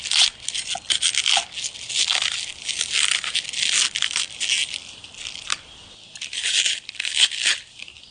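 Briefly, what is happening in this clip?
Kitchen knife cutting into a raw whole cabbage to hollow out its core: runs of crisp crunching cuts through the dense leaves.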